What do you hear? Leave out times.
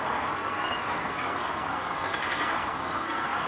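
Outdoor wetland ambience.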